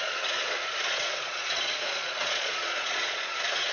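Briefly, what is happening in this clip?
Remote-controlled Lightning McQueen toy cars' small electric motors and gears whirring steadily as they drive across a tile floor.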